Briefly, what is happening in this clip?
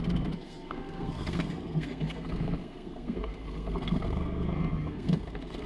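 Suzuki outboard motor idling with a steady low hum, with scattered short knocks and clicks over it.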